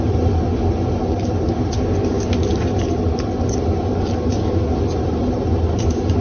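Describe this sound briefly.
A steady low rumble, with faint scattered clicks and rustles of tweezers handling small paper cutouts.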